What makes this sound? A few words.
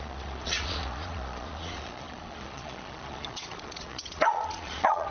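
dog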